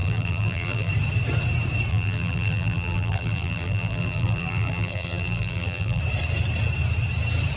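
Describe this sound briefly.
Steady, unbroken high-pitched insect drone, with a low steady rumble underneath.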